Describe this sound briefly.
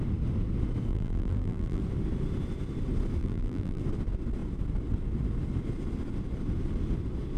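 Suzuki Hayabusa motorcycle cruising at speed: a steady wind rush over the microphone mixed with engine and road noise.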